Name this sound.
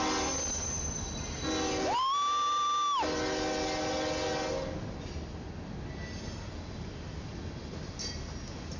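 freight train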